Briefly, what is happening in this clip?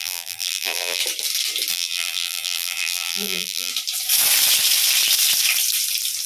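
Panch phoron seeds crackling and sizzling in hot oil in a stainless-steel kadai.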